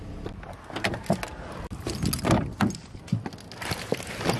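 A bunch of car keys jangling and clicking in a hand, with irregular knocks of handling from about a second in.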